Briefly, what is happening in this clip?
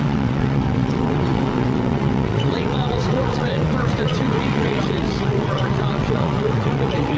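A pack of late model stock cars running together on a short oval, their engines a steady, loud drone that rises and falls a little in pitch as they circle.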